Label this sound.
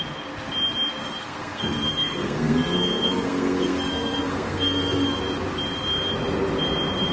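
car elevator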